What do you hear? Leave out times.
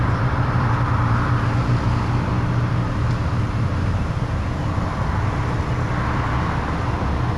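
Road traffic.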